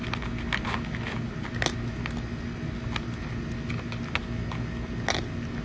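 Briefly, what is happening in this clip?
Cat crunching dry food.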